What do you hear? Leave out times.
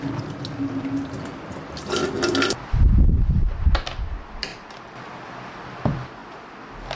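Water running from a kitchen tap into a steel sink as a mat is rinsed and rubbed under it.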